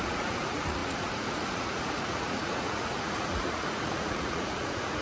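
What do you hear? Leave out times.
Steady rainfall: an even, unbroken hiss with no distinct drops, thunder or other events.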